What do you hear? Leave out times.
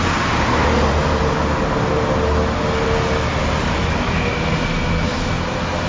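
Steady road traffic: a continuous low rumble of passing vehicles.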